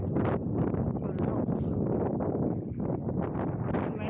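Wind rumbling on a phone microphone, with irregular knocks and some voices.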